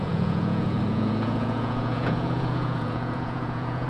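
Pickup truck engine running steadily at low revs as it pulls away towing a loaded car trailer, growing slightly fainter.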